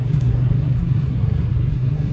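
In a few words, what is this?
machine hum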